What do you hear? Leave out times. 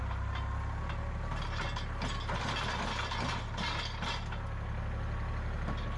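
Kubota compact tractor engine running steadily with a wavering whine over it, as the tractor works through brush.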